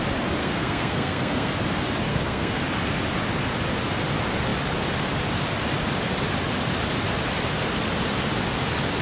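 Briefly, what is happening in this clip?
Whitewater cascades of a mountain creek rushing over mossy boulders: a steady, unbroken roar of falling water.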